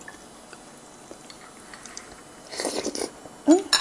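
Mouth sounds of eating: soup slurped straight from a bowl, a short slurp about three seconds in and a louder one just before the end.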